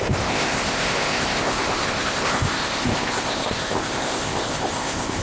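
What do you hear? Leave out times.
Mountain stream rushing over granite boulders in small cascades: a steady, even rush of water, with a few faint knocks.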